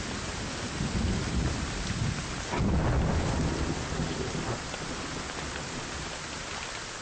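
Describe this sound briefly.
Thunderstorm with steady rain and rolling thunder.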